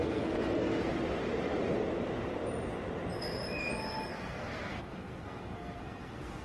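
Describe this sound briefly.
Freight train of an EF65 electric locomotive and empty oil tank wagons rolling slowly past, its wheels squealing in several shifting, gliding tones over the rumble of the wagons.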